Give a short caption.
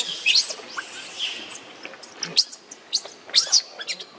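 Newborn macaque crying: a rapid run of short, shrill, high-pitched squeals and screeches with brief pauses.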